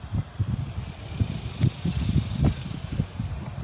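Wind buffeting the microphone: low rumbling broken by about five soft thumps, over a faint steady high hiss.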